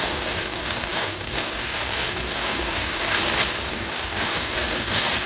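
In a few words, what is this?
play tunnel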